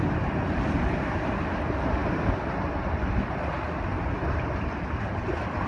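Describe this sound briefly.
Ocean surf washing in over rocks at the mouth of a sea cave.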